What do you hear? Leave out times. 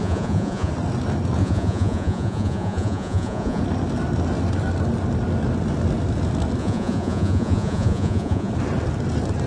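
Steady low rumble and grinding of a tunnel boring machine cutting through the last rock of the shaft wall just before breakthrough.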